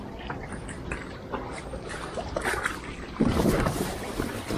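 Gear being handled in an inflatable dinghy on the water: scattered light knocks and clicks over water lapping and wind on the microphone, with a louder rush of noise about three and a half seconds in.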